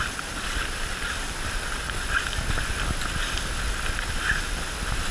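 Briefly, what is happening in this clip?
Wind rumbling on an outdoor camera microphone over a steady high hiss, with a few faint clicks.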